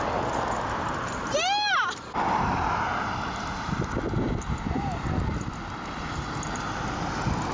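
Steady noise of road traffic passing on a main road, with one short high-pitched squeal from a girl's voice about one and a half seconds in.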